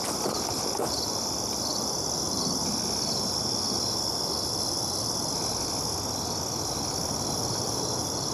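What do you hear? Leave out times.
Steady, high-pitched chorus of insects trilling in the summer woods.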